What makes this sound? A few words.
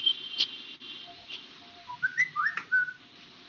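whistle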